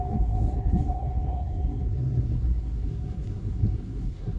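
Ford Endeavour SUV driving on a rain-wet road, heard inside the cabin: a steady low rumble of engine and tyres. A thin steady high tone sounds over it and stops about two seconds in.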